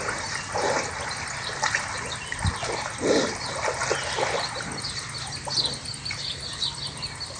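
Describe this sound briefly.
Water trickling and splashing as water buffalo shift about wallowing in a shallow muddy pool.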